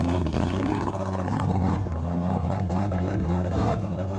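ATV engine running at high revs under heavy load while the quad is driven through deep mud water.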